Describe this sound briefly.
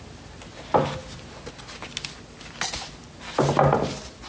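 Stretched canvas on a wooden frame knocking as it is tilted by hand.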